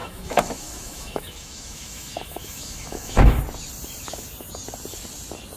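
A car door shutting with a single heavy thud about three and a half seconds in, after a few faint clicks.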